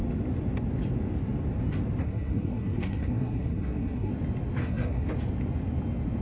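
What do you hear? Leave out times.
Steady low roar of an Airbus A330-300's engines and rushing air, heard inside the cabin at a window seat beside the engine on the descent to land. A few faint clicks or taps come through above it.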